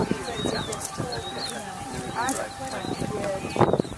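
A bird chirping over and over, short high calls about twice a second, over indistinct voices of people talking.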